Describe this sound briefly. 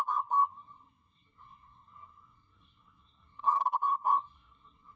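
Zebra doves (perkutut) singing.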